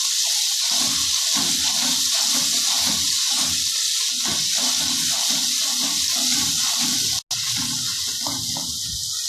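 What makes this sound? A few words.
frying food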